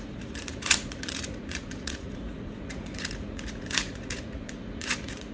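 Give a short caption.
Rubik's Cube being turned by hand: its plastic layers click and clack in quick, irregular runs of turns, with a few louder clacks.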